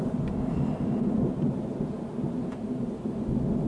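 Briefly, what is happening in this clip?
Thunder rolling.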